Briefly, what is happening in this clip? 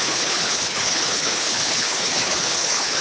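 Muddy floodwater in a swollen wadi rushing past, a loud, steady rush of water that never lets up.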